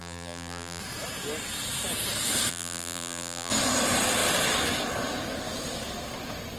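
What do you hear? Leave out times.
Kerosene turbine of an RC Viper model jet whining and rushing as the jet lands and runs past.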